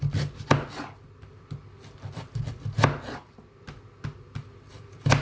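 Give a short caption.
Chef's knife chopping vegetables on a plastic chopping board.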